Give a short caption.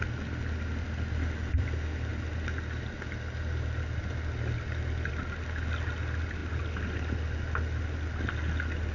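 Underwater sound picked up by a camera in a waterproof housing resting on a rockpile: a steady low hum with faint crackling. A few sharp clicks.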